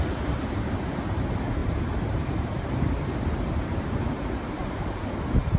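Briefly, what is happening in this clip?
Fast-flowing flash-flood water rushing steadily down a channel.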